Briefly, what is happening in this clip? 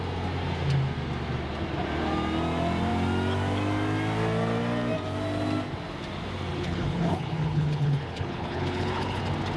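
BMW M3 E92's 4.0-litre V8 breathing through a full Akrapovic exhaust, heard from inside the stripped cabin at full-speed track driving. It climbs in pitch again and again as it pulls through the gears, with brief breaks at each upshift.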